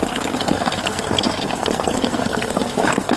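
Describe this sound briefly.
Water pouring and trickling into a container, a steady wash of running water.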